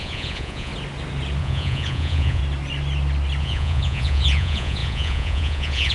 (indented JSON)
{
  "title": "太湖, Jinhu Township - Birds singing",
  "date": "2014-11-04 16:02:00",
  "description": "Birds singing, Traffic Sound\nZoom H2n MS +XY",
  "latitude": "24.44",
  "longitude": "118.42",
  "altitude": "25",
  "timezone": "Asia/Taipei"
}